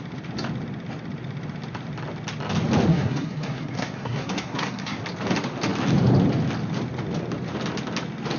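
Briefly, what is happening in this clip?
Crew boat cabin noise in heavy seas: a constant rumble with dense crackling and clatter, and a few louder low surges as the hull pounds through the waves.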